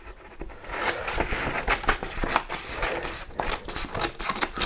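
A sheet of drawing paper rustling and crinkling as it is handled, a run of short, irregular scratchy rustles.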